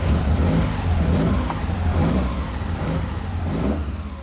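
Car engine fed by triple Weber carburettors running on choke just after starting, its revs rising and falling unevenly, then dropping away near the end.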